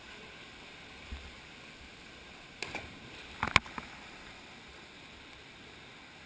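Steady rush of a small waterfall pouring into a pool and water moving around a swimmer, with a few sharp knocks and splashes in the middle, the loudest about three and a half seconds in.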